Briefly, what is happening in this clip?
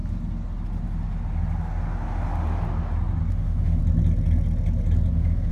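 The 1965 Ford Galaxie 500XL's V8 running at a steady idle, heard at the tailpipe.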